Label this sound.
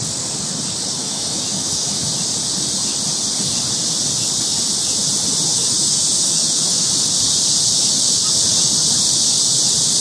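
cicada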